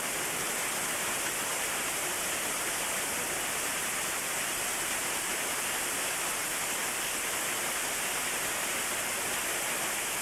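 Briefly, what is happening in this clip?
Heavy hail and rain falling without a break, a dense, steady roar with no separate hits standing out.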